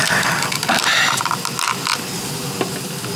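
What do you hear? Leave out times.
Wooden chopsticks scraping and tapping thick red chili sauce out of a paper cup onto a rice bowl.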